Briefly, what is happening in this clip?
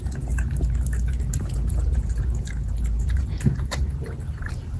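A cat chewing wet food off a plate, making many small, quick clicks as it eats.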